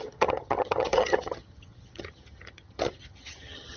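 Metal items being handled: a burst of metallic clinking and rattling for about a second and a half, then a single click about three seconds in.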